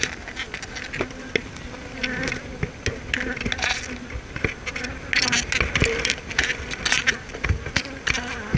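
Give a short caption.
Honey bees buzzing around an open hive, a faint steady low hum, broken by frequent sharp clicks and taps.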